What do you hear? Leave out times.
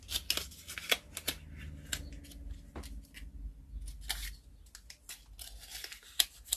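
Paper cupcake cases crinkling as small cakes are handled and pressed into them, in scattered short rustles with light clicks and taps.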